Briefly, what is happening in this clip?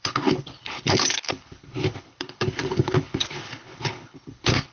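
Metal retaining clips being pried off a BMW N53 throttle body's plastic cover and set down on the workbench, with the housing handled between them.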